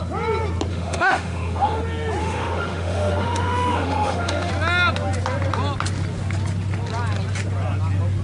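Players' chatter and shouts over a steady low hum, with a single sharp crack near the end as a bat hits a slowpitch softball.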